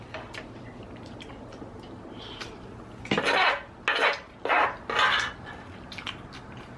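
Wooden spoon scraping and clinking across an electric griddle plate, gathering leftover crispy fried rice: light clicks at first, then several louder scrapes about three and a half seconds in.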